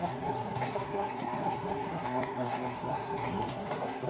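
Eating sounds of people eating rice and curry by hand: frequent small irregular clicks and smacks of mouths and fingers on food, over a steady low hum.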